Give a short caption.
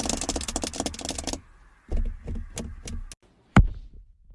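A car's door handle and door lock clicking and rattling over and over in rapid succession, as the handle is pulled while the lock keeps going on and off.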